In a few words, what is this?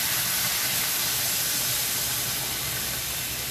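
sizzling pan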